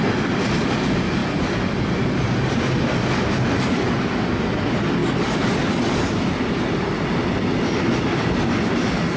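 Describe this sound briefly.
Intermodal freight train of wagons carrying truck semi-trailers rolling steadily past: a continuous rumble of wheels on rail, with repeated clacks as the wheels cross the rail joints.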